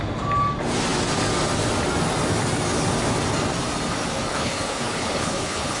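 Industrial machinery running with a loud, steady hiss and a faint hum, cutting in suddenly about half a second in after a short beep.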